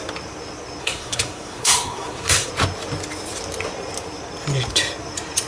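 A string of sharp plastic clicks and knocks, about eight in all, the loudest about one and a half seconds in: a Dell Vostro laptop's battery latches being slid and its battery pulled out, then the laptop turned over and opened.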